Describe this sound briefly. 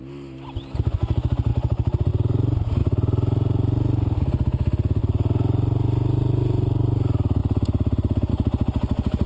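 Dirt bike engine, heard from on board, running under load and revving up and down with the throttle.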